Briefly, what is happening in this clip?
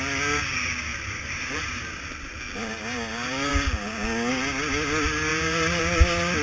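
KTM 150 SX two-stroke motocross engine heard from the rider's helmet camera, revving up in long rising sweeps and dropping sharply off the throttle over and over as the bike is ridden hard round a dirt track. A few sharp thumps stand out.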